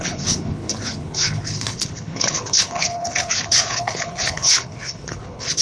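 Cats crunching on dry crackers: a run of irregular, sharp crunches, with a brief high mew near the end.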